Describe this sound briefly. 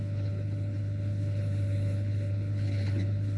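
JCB 3DX Eco Xpert backhoe loader's 49 hp diesel engine running steadily under working load, with a steady whine above it. Scattered short knocks and scrapes come as the backhoe bucket digs and moves soil.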